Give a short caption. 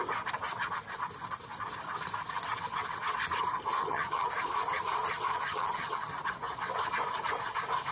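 A spoon stirring and scraping around a bowl, mixing powdered sugar and milk into a thin icing: a steady run of quick little scrapes and clicks.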